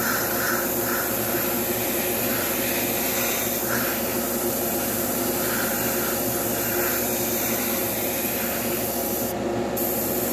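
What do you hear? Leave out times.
Airbrush hissing as it sprays paint.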